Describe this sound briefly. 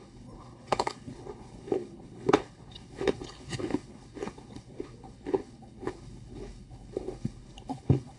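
Chewing and biting through pieces of an unglazed terracotta clay pot.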